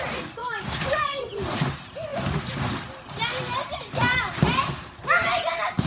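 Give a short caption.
Children calling out and playing on a trampoline, with a dense run of thumps from their bouncing.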